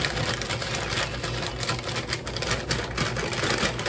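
Thin plastic bag crinkling and rustling as it is handled, with cookies shifting inside it, as a dense, irregular crackle.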